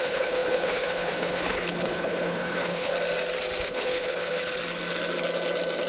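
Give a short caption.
Comfyer 22.2V cordless stick vacuum running on high power, a steady motor whine, as its floor head sucks up dirt, sand and small rocks from a concrete floor.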